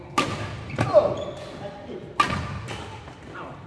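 Badminton rackets striking a shuttlecock during a rally: several sharp cracks, the loudest just past a second in, each ringing briefly in a large hall.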